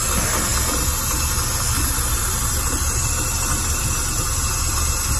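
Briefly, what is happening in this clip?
Steady low-level hiss with a low hum underneath, unchanging and without distinct events.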